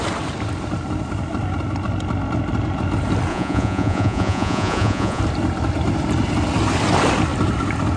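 Wind buffeting the microphone over small waves washing in shallow sea water, with a louder rush of noise about seven seconds in.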